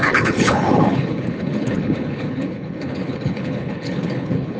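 Caster wheels of a wooden dolly rolling over asphalt under an aircraft wing section. A burst of rattling and clatter comes in the first second, then a quieter steady rolling rumble.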